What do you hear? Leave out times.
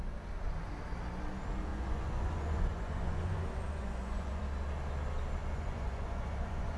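Scania L94IB bus's rear-mounted five-cylinder diesel engine running under way, heard from inside the passenger cabin as a steady low drone over road noise.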